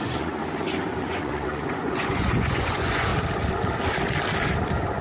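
Plastic wrapping rustling and crinkling as a packet of lace is handled and opened, busiest between about one and a half and four and a half seconds in, over a low rumble.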